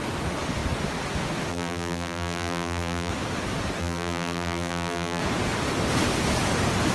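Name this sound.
ocean waves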